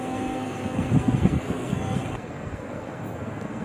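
Steady mechanical room hum with faint handling noise; the hum drops and thins abruptly about two and a half seconds in.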